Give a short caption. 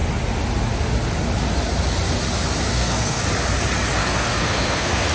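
Steady rush of water falling down an artificial rock waterfall into a pond.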